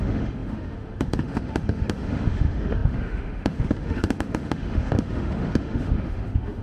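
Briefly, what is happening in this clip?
Aerial fireworks display going off: a continuous low rumble of shell bursts, with frequent sharp crackles and bangs throughout.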